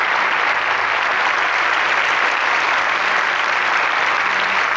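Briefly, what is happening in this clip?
Audience in a concert hall applauding steadily, a long unbroken ovation for a just-finished operatic aria.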